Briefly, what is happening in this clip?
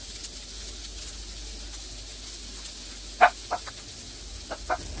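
Slice of gyro meat searing in a hot skillet without oil, a faint steady sizzle.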